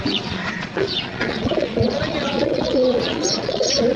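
A flock of domestic pigeons cooing, several overlapping, wavering coos running together through most of the stretch. Short high chirps and a few sharp clicks come in among them.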